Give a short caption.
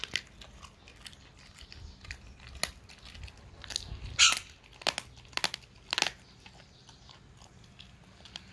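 A dog chewing a raw turkey wing, crunching through the bone with irregular sharp cracks.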